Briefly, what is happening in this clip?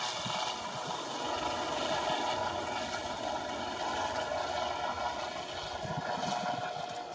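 Helibras HM-1 Panther twin-turbine helicopter with a shrouded fenestron tail rotor, running at takeoff power as it lifts into a hover and departs: a loud, steady turbine whine over the beating of the main rotor.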